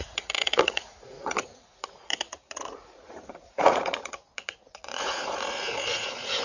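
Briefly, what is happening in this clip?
Plastic toy lawnmower pushed across grass.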